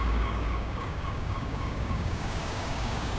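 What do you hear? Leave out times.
Steady rushing noise with a deep rumble underneath.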